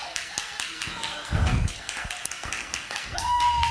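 Scattered hand clapping from a church congregation, many quick irregular claps, with a few faint voices calling out.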